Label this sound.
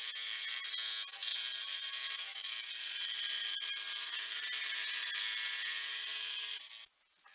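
scroll saw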